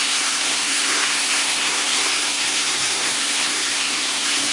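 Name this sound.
frying chicken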